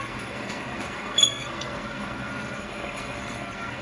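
Steady gym background hum, with one short, high squeak about one and a half seconds in.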